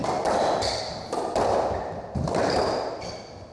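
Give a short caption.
Squash rally.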